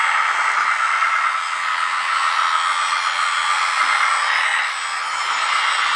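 Steady whir of the small electric drive motor and hydraulic pump of a 1/14-scale LESU RC hydraulic Linde forklift running as it drives with a loaded pallet on its forks, dipping slightly about five seconds in.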